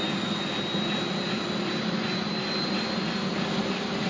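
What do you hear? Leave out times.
Helicopter turbine engine and rotor heard on board during lift-off.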